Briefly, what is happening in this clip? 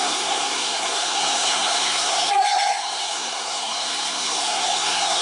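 Steam locomotive letting off steam.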